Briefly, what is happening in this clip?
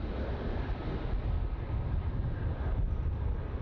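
Boeing 757 jet airliner on final approach.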